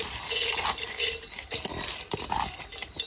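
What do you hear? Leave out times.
Washed toor dal being tipped into a pressure cooker: scattered light clinks and knocks of a bowl and spoon against the cooker.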